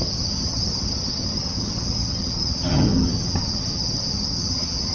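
Sewing machine stitching briefly, for under a second about three seconds in, over a steady high-pitched background trill.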